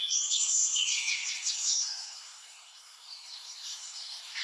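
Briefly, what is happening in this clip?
Several songbirds singing in a forest.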